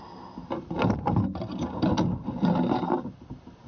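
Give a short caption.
Handling noise from a telescoping camera pole being raised and swung: a dense, uneven rumble with many sharp clicks, knocks and scrapes.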